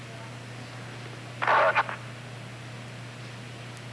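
Steady low hum and hiss of the air-to-ground radio feed, broken about halfway through by a brief half-second burst of clipped radio transmission.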